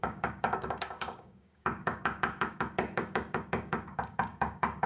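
Stone striking stone: a hand-held stone knocks rapidly and evenly on another stone, about six knocks a second, with a short pause a little under two seconds in.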